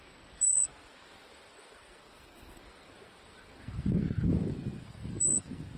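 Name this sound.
animal chirp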